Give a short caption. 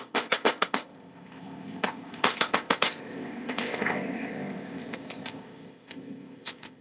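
Hammer driving nails into a wooden shelf frame.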